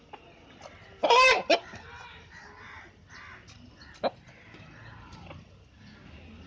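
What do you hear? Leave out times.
Chickens clucking softly.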